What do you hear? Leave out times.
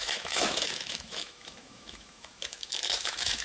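Trading cards handled by hand.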